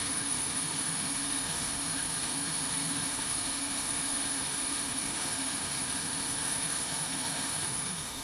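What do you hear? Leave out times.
Chinese mini lathe with a three-phase motor on a VFD, drilling into steel with a 41/64-inch drill and no pilot hole: a steady motor drone with a constant high whine and the noise of the cut, the spindle holding its speed under the load.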